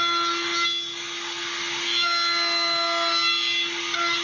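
Table-mounted router running at full speed with a steady high hum as a wooden board is fed along the fence and cut. A higher whine comes and goes while the bit is in the wood.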